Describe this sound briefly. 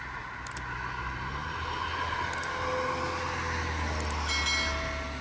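Road traffic passing on a busy road.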